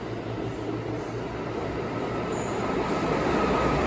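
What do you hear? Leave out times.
A five-car R160B subway train being towed through the station by diesel-electric locomotives.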